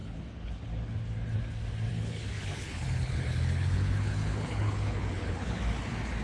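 A motor vehicle passing close by on a city street: engine hum and tyre noise build to their loudest about halfway through, then ease slightly.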